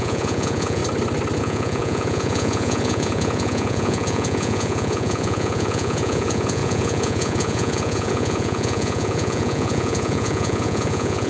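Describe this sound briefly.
Tractor engine running at a steady speed under way, heard from the driver's seat, with a fast, even firing beat.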